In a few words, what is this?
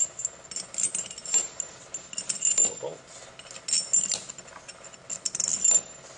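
metal parts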